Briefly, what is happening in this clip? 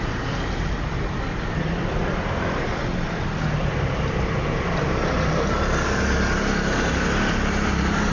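Road traffic on a city street: a steady wash of engine and tyre noise, with vehicles swelling past now and then.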